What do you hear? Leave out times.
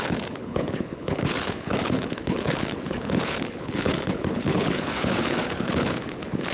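A 1.4G consumer fountain firework (UN0336) burning: a continuous spray of sparks with dense crackling throughout.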